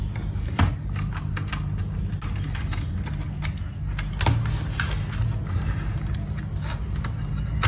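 Small irregular clicks and taps of a screwdriver and metal parts as screws are taken out of a car radio head unit's sheet-metal chassis, with one sharper knock about half a second in, over a steady low hum.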